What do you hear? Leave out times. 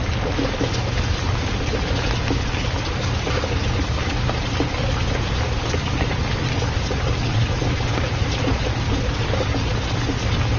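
Steady rain: an even hiss with scattered faint drop ticks, unchanging throughout.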